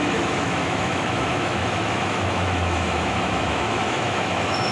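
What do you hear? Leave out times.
MTR M-Train electric multiple unit running through the tunnel, with steady wheel and running noise and a traction motor whine that slides slowly down in pitch as the train slows.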